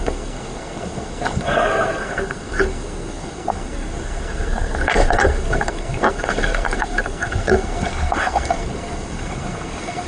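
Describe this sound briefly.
Muffled underwater noise picked up through a camera housing as a spearfisher swims with a speargun.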